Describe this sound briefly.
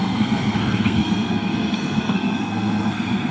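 Motor grader's diesel engine running steadily as the grader drives over the haul road.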